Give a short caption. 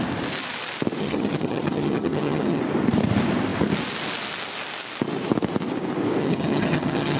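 Aerial fireworks firing continuously: dense crackling and banging with no break.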